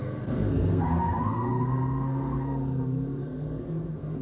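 A car running, its engine note steady, with a wavering high squeal that joins about half a second in and lasts about two seconds.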